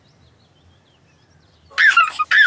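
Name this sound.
baby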